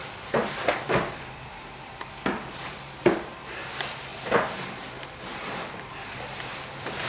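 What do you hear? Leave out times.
Scattered light knocks and scuffs at irregular intervals, footsteps and camera handling noise as the camera is carried around, over a faint steady low hum.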